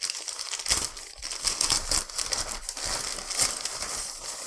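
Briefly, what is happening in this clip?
Plastic poly mailer crinkling and crackling as hands grip it and tear it open.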